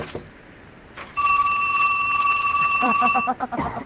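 A telephone rings: one steady ringing tone starts about one and a half seconds in, lasts about two seconds and cuts off. A short sharp knock-like sound comes at the start, and a voice with quick repeated pulses comes near the end.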